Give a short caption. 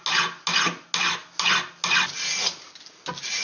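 Hand file rasping on brass clamped in a bench vise.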